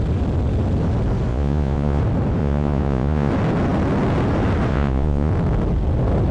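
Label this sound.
wind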